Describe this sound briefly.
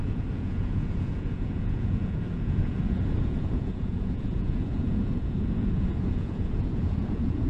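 Motorcycle engine running at road speed under heavy wind rush on the microphone.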